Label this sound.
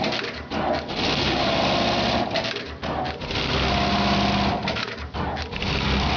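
sewing machine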